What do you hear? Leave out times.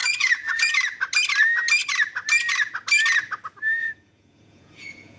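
Grey francolins calling.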